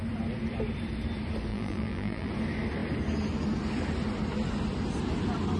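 Steady low mechanical rumble with a constant low hum, the noise of machinery running somewhere unseen, with faint background voices.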